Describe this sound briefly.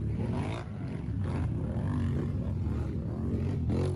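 Racing ATV (quad) engines revving hard as the quads pass and jump close by, the pitch rising and falling repeatedly with the throttle over a steady low drone.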